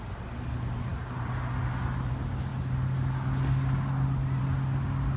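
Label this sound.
car engine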